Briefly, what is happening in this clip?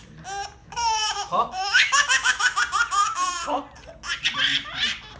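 A baby laughing hard: runs of high, breathy belly laughs, one burst after another.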